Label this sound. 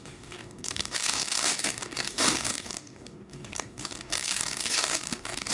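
card pack wrapper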